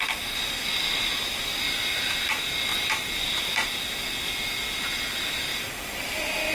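Motors and actuators of a benchtop automated conveyor work cell running. A steady high whine, with a quick run of clicks at the start and three sharp clicks about two-thirds of a second apart in the middle, then a lower motor hum starting near the end.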